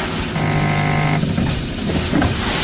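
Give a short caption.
Vaillant combination boiler cycling in its fault loop.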